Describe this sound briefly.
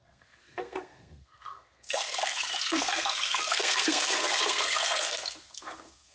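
A clunk as the dirty-water tank is lifted off a Tineco iCarpet carpet cleaner.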